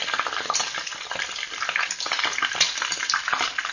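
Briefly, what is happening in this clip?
Chicken wings frying in hot oil in a pan: a steady sizzle with dense, constant crackling.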